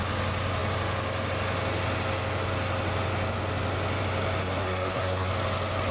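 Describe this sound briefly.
Class 43 HST diesel power car pulling an InterCity 125 away from the platform: a low, steady engine drone under the rumble of the Mark 3 coaches rolling past.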